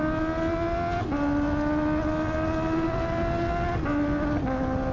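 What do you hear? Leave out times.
Honda CB650R's inline-four engine pulling away and accelerating through the gears. The pitch climbs steadily in each gear and drops back at each of about four upshifts, with wind and road noise underneath.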